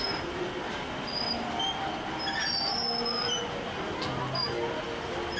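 Children's carousel turning, its mechanism running with a steady rumble and short, high metallic squeals that recur every second or two.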